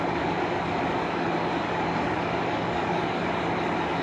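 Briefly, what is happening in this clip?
JR Shikoku KiHa 185 diesel railcar idling at a standstill: a steady, even engine hum with no change in pitch or level.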